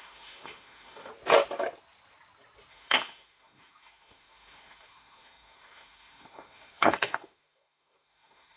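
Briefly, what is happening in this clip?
A steady high-pitched drone of jungle insects such as cicadas, with scattered sharp knocks and light splashes of stones being shifted and bare feet on a rocky stream bed.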